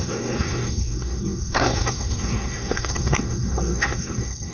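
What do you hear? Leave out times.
Steady high-pitched insect drone.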